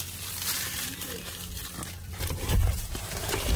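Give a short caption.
Rustling and crinkling handling noise around a car's leather seats and a plastic bag.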